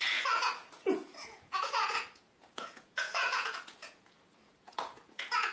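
Baby laughing in a string of short belly-laugh bursts, roughly one a second with brief pauses between.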